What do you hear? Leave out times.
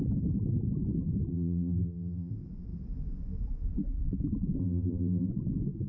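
Loud, steady low rumbling noise.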